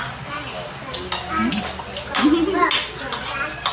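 Brief bits of speech with a few sharp clinks of metal spoons and forks against ceramic dinner plates during a meal.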